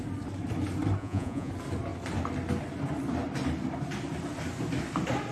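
Small hard wheels under a boxed photocopier rumbling and rattling steadily as it is pushed across a tiled floor, with scattered clicks.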